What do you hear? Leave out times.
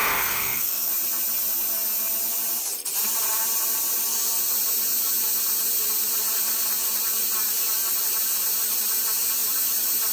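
Corded electric drill with a spade bit boring into dry white mahogany.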